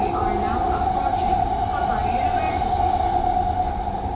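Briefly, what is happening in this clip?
Doha Metro electric train running, heard from inside the car.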